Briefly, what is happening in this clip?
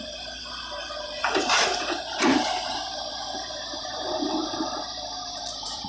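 JCB tracked excavator running, its engine and hydraulics making a steady drone with several held tones while it dumps a bucket of earth into a dump truck and swings back to dig.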